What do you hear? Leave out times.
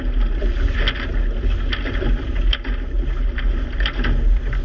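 A small boat moving through choppy water, with water rushing and slapping irregularly against the hull over a steady low rumble and wind buffeting the microphone.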